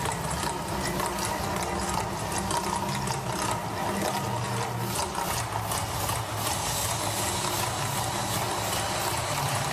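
The Mirage's artificial volcano erupting: a loud, deep, steady rumble with the rush of water jets and crackling pops over it, the crackles thickest in the first half.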